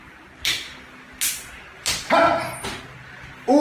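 Open-hand slaps landing during father-and-son slap-boxing: three sharp smacks about three quarters of a second apart. A short yelping cry follows, and a laughing voice starts near the end.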